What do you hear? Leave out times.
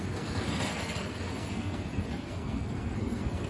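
Freight train of car-transporter wagons loaded with vans passing on the near track, the wagons' wheels running steadily over the rails.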